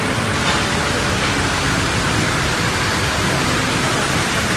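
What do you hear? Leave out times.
Heavy rain falling steadily, with cars pushing through knee-deep floodwater and a low rumble of engines and water beneath.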